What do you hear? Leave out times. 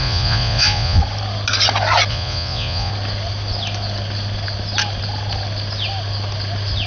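Pot of pork broth boiling, bubbling steadily.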